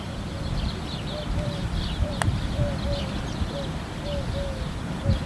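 Birds chirping, with a string of short, lower-pitched calls repeating every half second or so, over a low rumble. A single sharp click about two seconds in.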